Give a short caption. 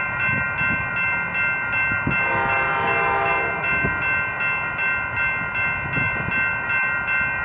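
Grade-crossing bell ringing steadily while an approaching Coaster commuter train sounds its horn for the crossing in the long, long, short, long pattern.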